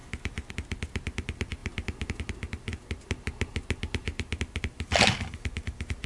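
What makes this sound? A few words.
finger tapping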